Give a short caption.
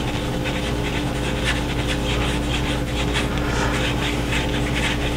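Hands rolling a rope of bread dough back and forth on a plastic cutting board.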